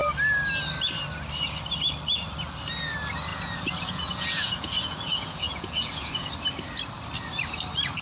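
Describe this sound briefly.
Birds calling and chirping throughout, with short whistled and swooping notes over steady low outdoor background noise.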